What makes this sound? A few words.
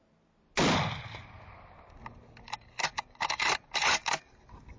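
rifle shot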